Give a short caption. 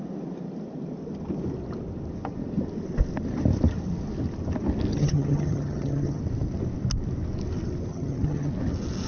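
Wind buffeting the microphone over water lapping against a small boat's hull, with a few sharp clicks and knocks scattered through.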